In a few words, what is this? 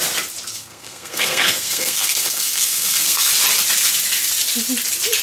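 footsteps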